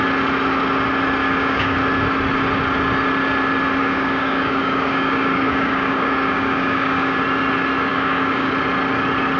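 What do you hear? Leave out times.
Heavy sawmill log-yard machinery running steadily, a loud hum with a constant whine.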